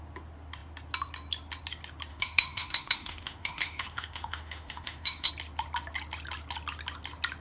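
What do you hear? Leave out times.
Chopsticks beating eggs in a ceramic bowl.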